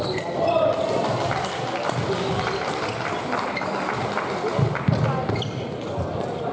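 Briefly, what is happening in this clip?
Badminton doubles rally in a sports hall: sharp racket hits on the shuttlecock and players' footwork, with voices around the hall.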